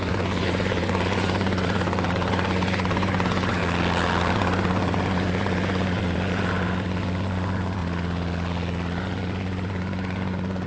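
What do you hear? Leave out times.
Robinson R22 Beta helicopter's four-cylinder Lycoming piston engine and rotor running up on the ground.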